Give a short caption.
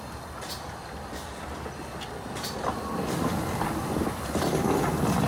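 Narrow-gauge Bagnall 0-4-2T steam locomotive Gelert running past on the rails.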